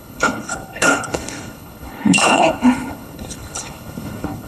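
Metal spoon clinking and scraping against a stainless steel mixing bowl and a glass jar while butter is spooned in: a few separate ringing clinks, the loudest about two seconds in.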